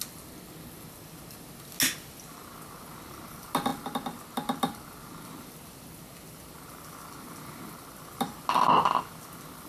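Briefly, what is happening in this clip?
Hydrogen gas bubbling off calcium metal in water, popping as a lighter flame ignites it: scattered sharp pops and small bangs.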